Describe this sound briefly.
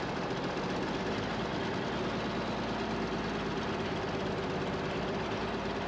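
Heavy diesel truck engine running loud and close.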